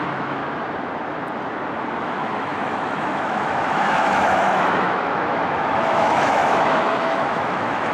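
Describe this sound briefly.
Ladder tender fire truck leaving on a call, over steady street traffic.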